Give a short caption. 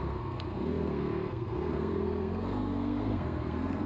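Dirt bike engine heard from on board, revving up and backing off over and over, its pitch climbing and dropping with throttle and gear changes as it is ridden around a motocross track.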